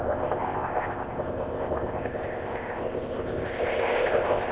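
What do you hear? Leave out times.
Helicopter flying in on approach, its engine and rotor sound steady in pitch and growing louder as it comes closer.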